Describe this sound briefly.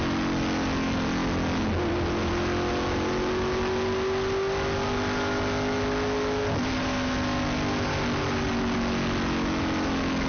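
NASCAR-style stock car V8 running hard at speed on an oval, heard from inside the cockpit over steady wind and road roar.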